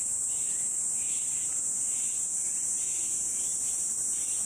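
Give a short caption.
Cicadas singing: a loud, steady high-pitched drone.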